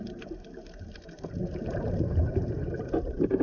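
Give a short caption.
Underwater scuba breathing through regulators.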